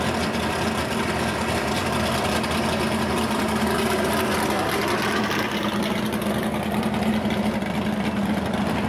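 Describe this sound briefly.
Drag race cars' engines idling loud and steady as the cars roll slowly past.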